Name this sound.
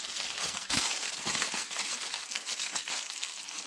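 aluminium foil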